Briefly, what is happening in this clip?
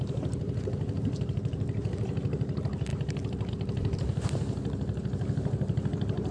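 A boat engine running steadily at an even pace.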